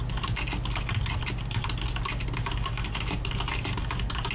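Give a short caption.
Fast touch typing at about 70 words per minute on a Noppoo Choc Mini mechanical keyboard with linear Cherry MX Red switches and thick POM Cherry-profile keycaps: a dense, rapid run of keystrokes with a few brief pauses.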